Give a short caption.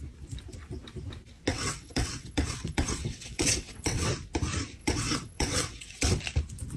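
Palette knife mixing thick paint on a palette and spreading it on paper: faint, irregular scrapes and clicks of the blade.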